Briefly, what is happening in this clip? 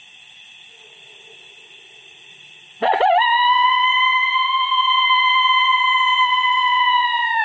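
Lone coyote howls blown on a diaphragm mouth call to locate coyotes.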